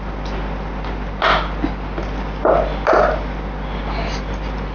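Wooden spoon scraping thick sweetcorn cake batter out of a glass mixing bowl into a baking tin, with three sharp knocks of spoon against bowl between about one and a half and three seconds in.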